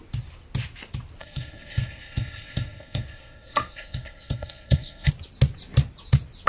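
A round hand stone pounding and crushing white pieces (likely garlic cloves) on a flat stone grinding slab: a steady run of sharp knocks about three a second, which get markedly louder over the last two seconds. Faint bird chirps sound over it.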